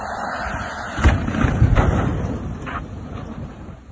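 Low rumble of a semi truck sliding past on an icy highway, with two loud thumps about one and two seconds in and a lighter one near three seconds; the sound fades off toward the end.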